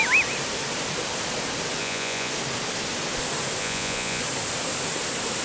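Steady rush of a mountain valley stream. A short wavering whistle sounds at the very start, and a faint, high, steady whine joins from about halfway through.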